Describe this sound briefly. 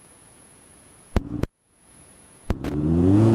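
Honda CBR600 sport bike's inline-four engine accelerating away, heard through a faulty microphone that cuts out: two short bursts of rising engine noise are each chopped off into dead silence, with a few sharp clicks at the dropouts.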